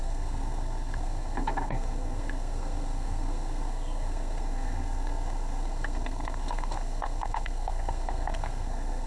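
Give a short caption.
Scattered light taps and short knocks from someone moving about and handling things beside a parked car, over a steady low rumble.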